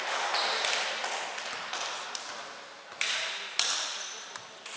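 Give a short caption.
Indistinct noise of a sports hall after play.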